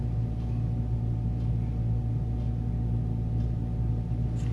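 Steady low mechanical hum at a constant pitch, with a few faint light ticks near the end.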